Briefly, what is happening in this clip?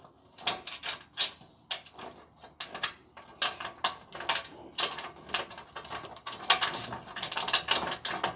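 Hand ratchet wrench clicking in quick runs as nuts are tightened on the carriage bolts that join a pickup bed's front rail to its header panel, with scattered clicks and light metal clinks between the runs.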